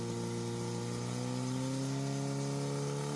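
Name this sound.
fire pump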